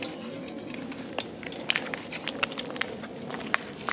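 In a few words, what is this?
monkey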